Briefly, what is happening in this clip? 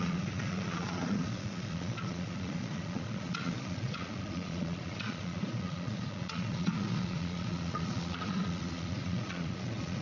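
Chicken pieces sizzling in hot oil in a large aluminium cooking pot as they are browned with spice masala (bhunai). A long metal ladle stirs them, with scattered clicks and scrapes against the pot, over a steady low hum.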